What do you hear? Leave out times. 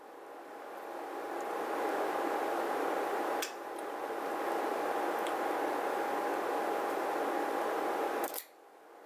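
Electric fan running steadily with a faint whine, broken by a few sharp clicks from the Xikar guillotine cigar cutter being worked to clip the cigar's cap. After each of the first clicks the hum sinks and slowly swells back.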